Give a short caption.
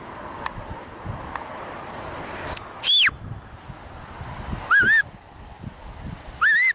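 Three short whistle commands from a sheepdog handler to the working dog: the first note falls sharply in pitch, and the next two rise.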